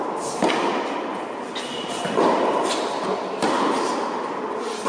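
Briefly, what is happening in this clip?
Tennis balls struck by rackets and bouncing on a hard court in a baseline rally.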